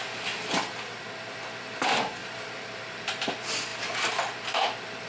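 Handling noise: a few short knocks and clicks as a small cordless screwdriver and screws are handled at a workbench, the loudest knock about two seconds in.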